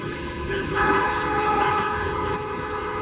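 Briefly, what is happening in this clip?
Car horns honking in a slow street convoy, several at once.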